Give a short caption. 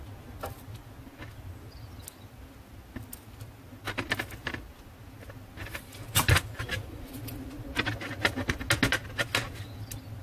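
Scattered clicks and taps of soldering tools and small metal pendant parts being handled and set down on a metal tray and worktop.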